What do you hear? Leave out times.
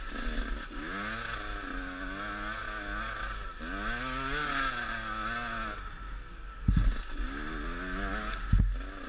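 150cc off-road dirt bike engine being ridden hard, revving up and dropping off again and again through the gears. Several sharp knocks cut through.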